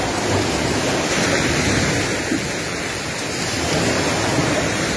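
Sea waves washing steadily onto the shore, with wind noise on the microphone.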